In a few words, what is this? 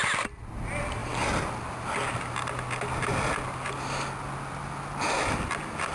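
airsoft rifle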